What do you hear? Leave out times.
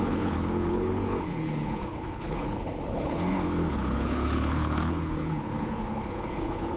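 Yamaha WR250R's single-cylinder four-stroke engine running under changing throttle, its pitch rising and falling, heard close from the handlebars.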